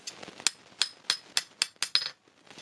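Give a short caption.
An angle grinder runs on the steel hook.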